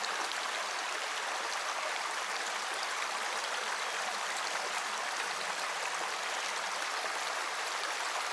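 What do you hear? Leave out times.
Small rocky stream running and splashing over stones in a shallow riffle.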